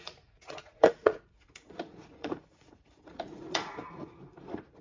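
Old plastic top cover of a 40 V Greenworks-built battery lawn mower being pried and flexed off its clips: a series of sharp plastic clicks and knocks, the loudest about a second in, with a short creak a little before four seconds.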